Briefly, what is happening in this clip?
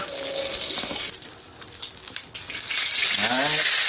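Metal spatula scraping and knocking against a wok of hot melted lard.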